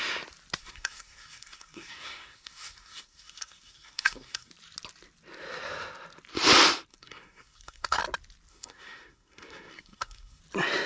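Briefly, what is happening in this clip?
Dry grass and straw crunching and rustling under bare hands as a steel trap is bedded into a muddy bank, in a series of bursts with small clicks between.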